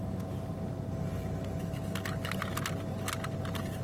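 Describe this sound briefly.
Steady cabin drone of a Tupolev Tu-134B-3 airliner on the ground before takeoff.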